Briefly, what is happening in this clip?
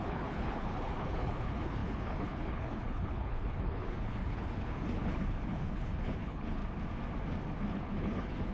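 Steady wind rushing over an action camera's microphone while riding a bicycle, mixed with tyre and road noise and a faint steady hum.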